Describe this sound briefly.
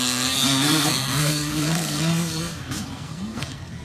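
Motocross dirt bike engines revving on the track.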